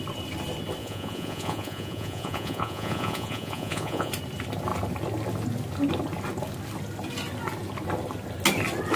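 A metal spatula stirring thick chicken korma gravy in an aluminium kadhai, giving faint wet, bubbling squelches. A few sharp clinks of metal on the pan come near the end.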